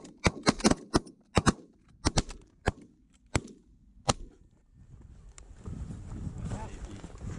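A volley of shotgun fire from several hunters shooting at geese: about a dozen shots in quick, uneven succession over the first four seconds or so. The firing then stops, leaving a lower stretch of rustling noise and a few short calls.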